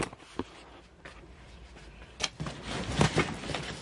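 Handling noise: a few sharp clicks near the start, then rustling and knocking that grows busier and louder in the second half.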